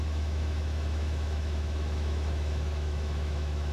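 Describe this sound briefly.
Single-engine floatplane's piston engine and propeller droning steadily, heard from inside the cockpit.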